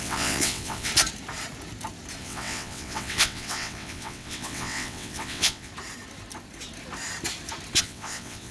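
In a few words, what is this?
gas engine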